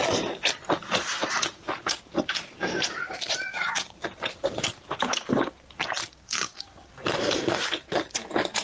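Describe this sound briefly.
Close-miked eating sounds: a woman biting and chewing braised meat off the bone, a dense, irregular run of mouth clicks and smacks.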